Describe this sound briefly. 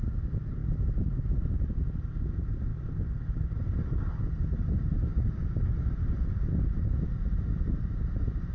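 Kawasaki Versys 650 parallel-twin running at steady road speed, heard from a bike-mounted camera with heavy wind buffeting on the microphone over the engine.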